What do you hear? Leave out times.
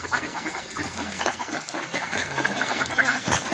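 A large flock of mallards quacking, many calls overlapping without a break.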